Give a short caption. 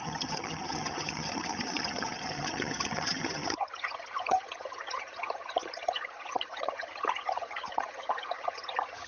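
A shallow stream trickling over rocks.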